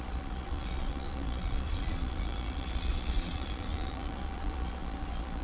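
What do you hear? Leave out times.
Nissan Diesel PF6HT03 diesel engine of a NaGaRa 3 railcar running steadily under the floor as the car brakes to a stop, heard from inside the cabin.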